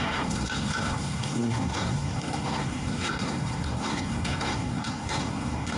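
Wagyu steak frying in foaming butter in a cast iron pan, a steady sizzle, while a metal spoon bastes it, with irregular clicks and scrapes of the spoon against the pan.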